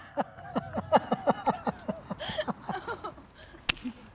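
Laughter in quick, repeated 'ha' pulses, each falling in pitch, then the sharp slap of a high five about three and a half seconds in.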